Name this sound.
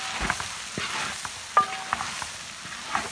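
stirring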